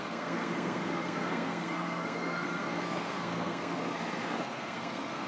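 Outdoor street din with the steady engine hum of fire trucks running at the scene. The hum drops out a little before the end.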